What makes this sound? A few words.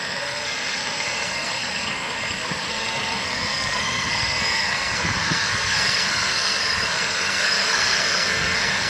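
jet engine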